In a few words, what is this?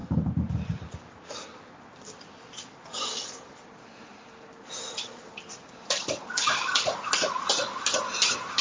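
kettlebell, jump rope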